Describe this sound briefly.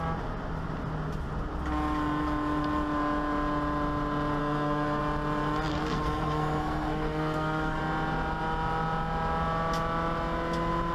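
Opel Kadett E race car engine heard from inside the stripped cabin at full throttle.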